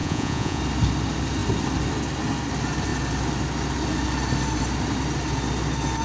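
Diesel engine of a Hitachi wheeled excavator running steadily as it holds up an overturned trolley, with a single short knock about half a second in.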